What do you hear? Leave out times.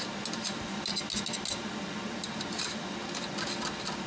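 Stick arc welding on a steel caster bracket: the arc crackles and sputters in short, irregular bursts as it is struck and broken.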